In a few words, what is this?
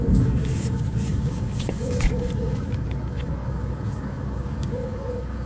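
thunder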